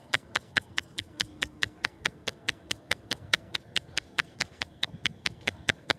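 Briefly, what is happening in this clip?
Rapid, even tapping of a barber's palms, pressed together, striking the top of a man's head during a head massage.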